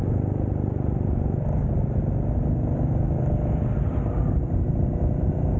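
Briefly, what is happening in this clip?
Royal Enfield Meteor 350's single-cylinder engine running at a steady cruising speed, with heavy wind rumble on the microphone.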